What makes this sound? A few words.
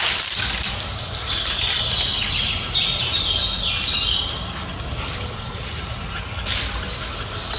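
leaf litter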